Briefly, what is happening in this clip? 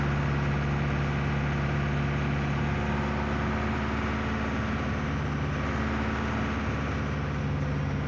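Air-cooled Deutz F4L912 four-cylinder diesel engine of an Otokar M-2000 minibus running noisily under way, heard from inside the cab. Its note holds steady.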